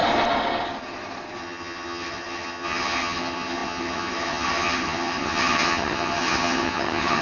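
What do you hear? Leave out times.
Small metal lathe running while turning a brass gear blank.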